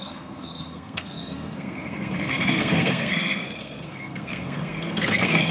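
1944 M29C Weasel tracked carrier climbing onto a trailer: its Studebaker six-cylinder engine runs low and steady under two louder spells of high-pitched squealing and clatter from the steel tracks, starting about two and five seconds in.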